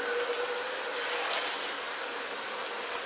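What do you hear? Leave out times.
Oil sizzling in a frying pan as food is sautéed: a steady hiss scattered with small pops and crackles.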